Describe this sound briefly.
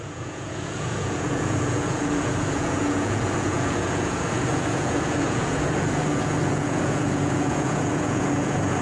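Steady rushing of the fast-flowing, flooded Orange River, with a steady low hum running through it, growing gradually louder.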